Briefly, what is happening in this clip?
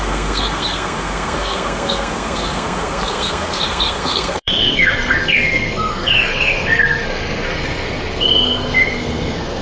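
Garden ambience: a steady low rumble under many faint, short, high chirps from songbirds.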